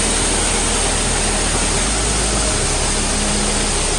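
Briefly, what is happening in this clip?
Steady rush of a mountain waterfall pouring into its rock pool, with a small cascade spilling into the pool below.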